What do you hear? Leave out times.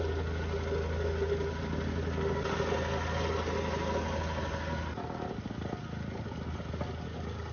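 Engine-driven vibrating plate compactor running steadily as it is walked over a crushed-stone Type 1 sub base, compacting it before paving. The engine hum and plate rattle hold steady.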